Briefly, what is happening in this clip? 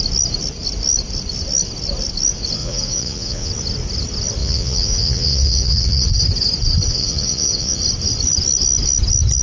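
Night insects chirring in a steady, high-pitched chorus.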